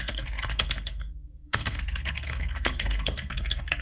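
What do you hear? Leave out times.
Typing on a computer keyboard.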